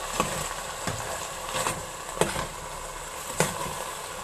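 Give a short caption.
Diced pork frying in a stainless steel pot, with a spatula knocking and scraping against the pot.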